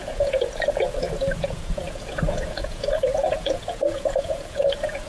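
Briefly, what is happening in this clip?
Underwater pool sound picked up by a GoPro: a splash as the camera goes under.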